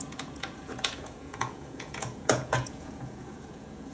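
A few faint, sharp clicks and taps as a USB charging cable's plug is handled and fitted into a smartphone's charging port, most of them in the first three seconds.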